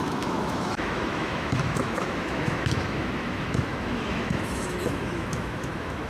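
A football being kicked and bouncing on grass: about six sharp, irregular thumps in the first half, the loudest about three seconds in.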